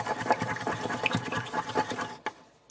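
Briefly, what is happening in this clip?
Homemade slime being squished and poked by hand close to the microphone.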